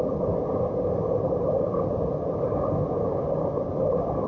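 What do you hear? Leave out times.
Muffled, steady underwater noise of a swimming pool picked up by a submerged camera, as underwater hockey players with fins swim and churn the water nearby.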